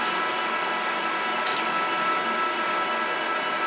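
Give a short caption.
Lansing hollow-spindle engine lathe running: a steady whine from its gearing, with a few light clicks scattered through.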